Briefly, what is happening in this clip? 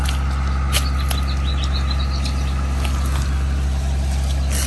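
Steady low machine hum, like a motor running without change, with scattered light clicks and rustles over it.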